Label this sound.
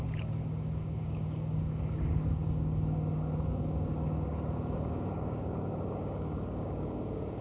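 motorboat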